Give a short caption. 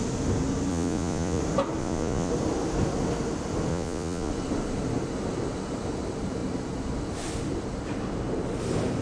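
R42 subway train pulling slowly into a station.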